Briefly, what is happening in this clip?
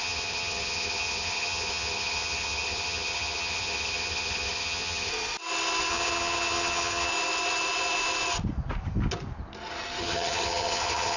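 Cordless drill boring 3/16-inch pilot holes through the camper box's metal side wall.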